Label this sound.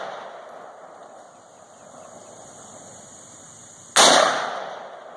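rifle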